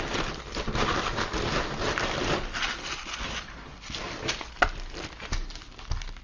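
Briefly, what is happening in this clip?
Plastic packaging crinkling and rustling as a clear plastic bag and a padded bubble mailer are handled and opened. The rustles come in irregular spells.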